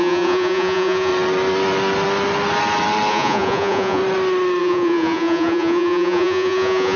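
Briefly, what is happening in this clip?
Sportbike engine heard on board at speed.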